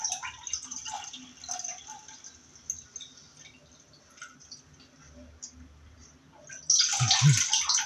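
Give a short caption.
Water dripping and splashing in a stainless-steel kitchen sink as a mould is handled and filled under the tap.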